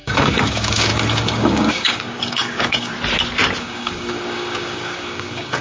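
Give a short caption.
Key clicking and rattling in a door's deadbolt and knob lock, the lock turning and the door handle clicking as a door is unlocked and pushed open: a string of sharp clicks and knocks, over a steady low hum.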